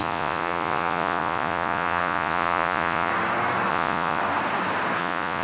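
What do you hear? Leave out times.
Street traffic: motor vehicle engines running close by, their pitch wavering up and down over road noise.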